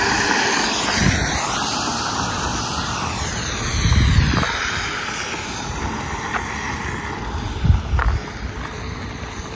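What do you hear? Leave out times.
A vehicle passing on the wet road, its tyre hiss fading away as it recedes.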